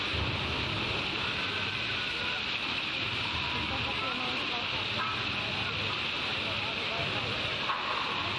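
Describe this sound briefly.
Steady, unbroken hissing rush from the ride's large flame effect and water jets, with a low rumble of ride machinery underneath.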